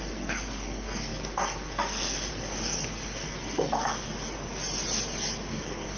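Rustling and rubbing of plastic-gloved hands spreading chicken filling onto flatbreads, in short bursts, with a few light knocks between about one and a half and four seconds in.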